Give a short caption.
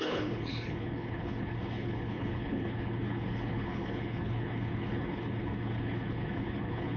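Steady machine hum and drone of commercial kitchen equipment.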